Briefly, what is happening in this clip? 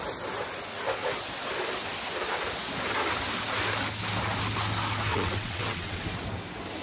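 High-pressure car-wash wand spraying water onto a van's body: a steady rush of spray that rises and falls in level as the jet moves.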